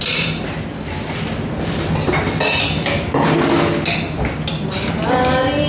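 Metal serving ladle and tongs scraping and clinking against a stainless steel cooking pot as biryani rice and fish are scooped out, with several sharp clinks and a longer scrape about halfway through.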